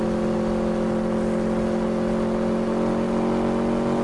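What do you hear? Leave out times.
Aprilia V4 motorcycle engine at steady cruising revs, with wind rush on the onboard microphone.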